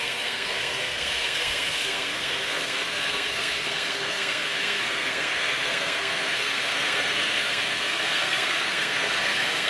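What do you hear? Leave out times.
A few sharp clicks.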